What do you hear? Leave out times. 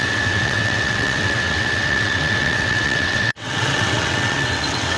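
Heavy truck driving at highway speed, heard inside the cab.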